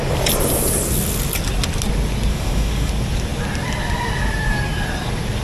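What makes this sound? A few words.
rooster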